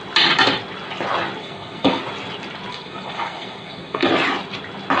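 A metal spoon stirring chicken pieces in thick curry gravy in a metal pot: wet sloshing and scraping in four short strokes, the first loudest.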